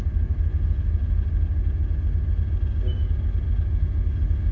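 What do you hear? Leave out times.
Steady low rumble of a ship underway, heard on its bridge: engine and machinery noise with a few faint steady hums above it.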